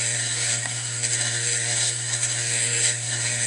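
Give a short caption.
Bench grinder running steadily with a cloth buffing wheel, its motor humming.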